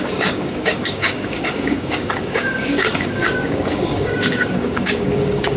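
Close-miked chewing of mutton biryani: scattered sharp, wet mouth clicks over a steady low hum, with fingers working rice on a banana leaf.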